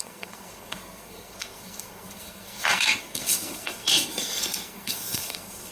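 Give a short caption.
Condiment containers handled on a wooden cutting board: a mustard tube set down and a ketchup squeeze bottle picked up.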